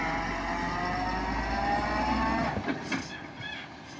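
Heavy tipper truck's diesel engine pulling under load, a deep rumble with a whine slowly rising in pitch. It drops off sharply about three seconds in, followed by a few clacks.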